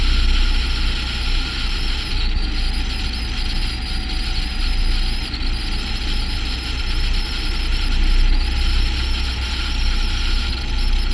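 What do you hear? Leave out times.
Volvo FH16 700 truck's 16-litre straight-six engine pulling away and gathering speed: a low steady rumble.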